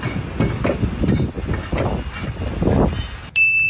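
Rough, irregular scraping and rumbling noise with a few faint high squeaks. About three and a half seconds in, it cuts off sharply and a bright ding chime rings on as one high tone.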